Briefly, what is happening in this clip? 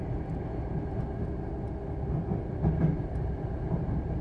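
Running noise inside a Hankyu 6300-series train car: a steady rumble of wheels and track, with a drive whine that slowly falls in pitch as the sound eases off a little.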